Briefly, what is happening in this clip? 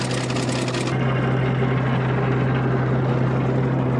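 Old crawler dozer's diesel engine running steadily.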